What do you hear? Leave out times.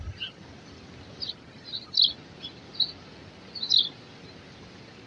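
Small birds chirping faintly outdoors.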